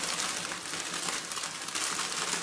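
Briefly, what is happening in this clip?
Chicken strips sizzling in butter and oil in a frying pan, a steady hiss.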